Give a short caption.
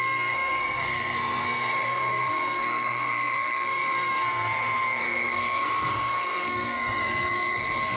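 DeWalt electric polisher running continuously with a steady high motor whine as its foam cutting pad buffs liquid cutting compound into a car's paint.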